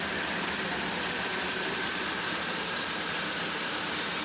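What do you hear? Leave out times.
Coaxial cable braiding machine running at speed: a loud, steady mechanical running noise from its wire bobbin carriers and drive.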